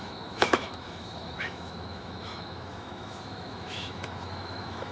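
Two sharp knocks in quick succession about two-thirds of half a second in, then a fainter one a second later, over a faint steady background with a thin high whine.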